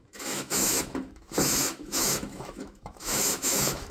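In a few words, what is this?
chimney brush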